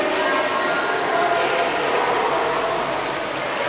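Steady splashing and churning of water from a swimmer's breaststroke strokes and kicks, heard as a continuous wash of noise in a swimming pool hall.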